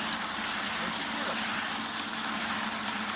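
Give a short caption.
Dazzini TCI260VH chain saw machine running steadily, its long chain bar cutting into sandy ground: an even mechanical hum with a constant low tone.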